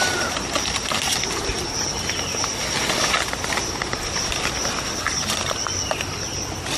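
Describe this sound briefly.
Leaves rustling and shaking as hands pull through litchi tree foliage, with occasional sharp snaps. A steady high whine runs throughout, and a chicken clucks a few times in the background.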